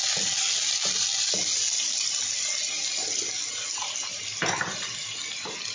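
Chopped tomatoes, green chillies and onions sizzling in hot oil in a wok, a steady hiss that slowly fades. A wooden spatula knocks against the pan now and then, loudest a little past two-thirds through.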